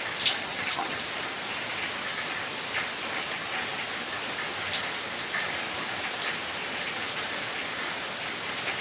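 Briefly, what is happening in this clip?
Steady rain falling: an even hiss dotted all through with frequent sharp taps of single drops landing close by.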